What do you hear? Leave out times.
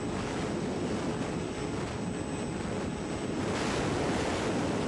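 Hawk Sky RC trainer plane in flight, heard from on board: its electric motor and propeller whine steadily under rushing wind on the microphone.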